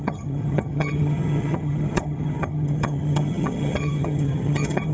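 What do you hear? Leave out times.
Meat cleaver chopping chicken on a wooden log chopping block.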